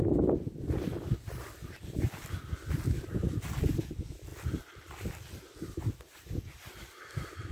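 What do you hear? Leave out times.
Wind buffeting the microphone in gusts, with a walker's footsteps over stony ground.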